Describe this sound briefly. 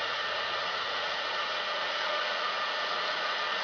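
CNC router spindle running at high speed, its ball-nose bit carving a wooden block turned in a rotary-axis chuck. The whine is steady and sits over the noise of the cut.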